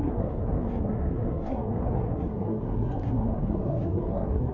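Loud, steady rumble of wind on the microphone, with a few faint clicks.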